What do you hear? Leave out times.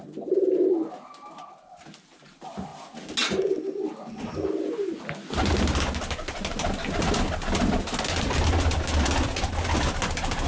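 Domestic Baku pigeons cooing in a loft.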